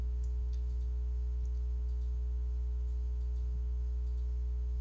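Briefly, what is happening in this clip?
Steady electrical mains hum with a ladder of overtones, picked up by the recording microphone, with scattered faint computer mouse clicks over it.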